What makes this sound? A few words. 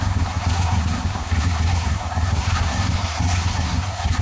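boat engine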